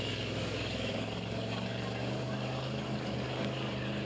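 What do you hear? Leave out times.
Lifted, mud-covered SUV's engine running hard at steady high revs as it churns through a mud pit.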